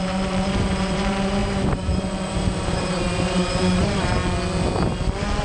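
A multirotor camera drone's electric motors and propellers buzzing close to the onboard microphone. The whine's pitch shifts up and down several times as the motors speed up and slow down while the drone manoeuvres.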